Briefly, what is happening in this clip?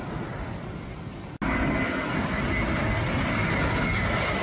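Jet engines of a SpiceJet Boeing 737 on low final approach passing overhead.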